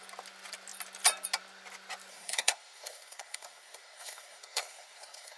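Small plastic clicks and taps at irregular intervals as hands work wire-harness connectors and cables loose from an amplifier's circuit boards.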